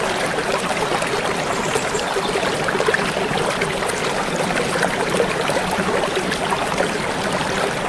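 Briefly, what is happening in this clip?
River water flowing, a steady even rush that does not change, with a few faint clicks.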